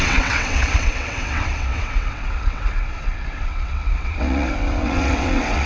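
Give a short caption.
KTM 300 two-stroke dirt bike engine revving up and down again and again as the bike is ridden, the pitch rising and falling with each twist of the throttle, over a heavy continuous low rumble.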